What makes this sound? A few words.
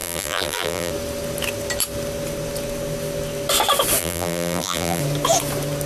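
voice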